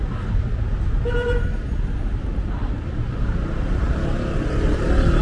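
Street traffic: a steady low rumble of idling and slow-moving cars, with a short car horn toot about one and a half seconds in.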